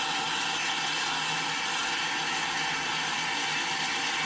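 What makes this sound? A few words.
turntable motor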